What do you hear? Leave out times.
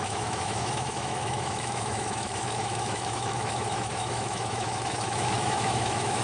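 Drag car engines running loudly and steadily at the starting line.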